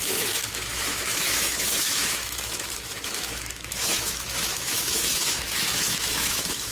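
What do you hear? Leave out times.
A baby's hands grabbing and scrunching the crinkly paper sheet covering an exam table: repeated bursts of rustling and crackling.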